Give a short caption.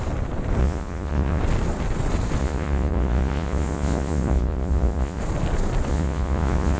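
Wind buffeting the camera microphone on a fast downhill ski run: a steady, loud rumbling rush. Over it, skis hiss over packed snow.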